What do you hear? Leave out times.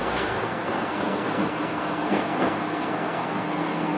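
KiHa 110 series diesel railcar running along the track, heard from inside the car: a steady engine drone whose pitch creeps slightly upward, with a deep rumble that comes and goes and scattered clicks from the wheels on the rails while it crosses a steel truss bridge.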